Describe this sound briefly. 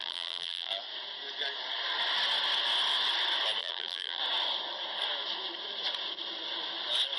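A loud, steady radio-style hiss with muffled, indistinct voices in it, as heard over a police wireless microphone transmission.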